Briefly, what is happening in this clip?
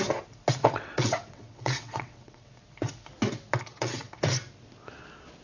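A metal spoon scraping and knocking against the inside of a metal camping pot while stirring custard into simmering fruit.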